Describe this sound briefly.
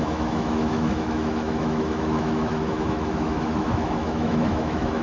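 Electric rack-railway train of the Wengernalpbahn running, heard from aboard: a steady hum of several tones over the even rumble of the running train.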